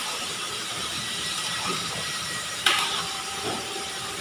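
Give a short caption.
Chicken pieces frying in oil in a wide metal pan, a steady sizzle.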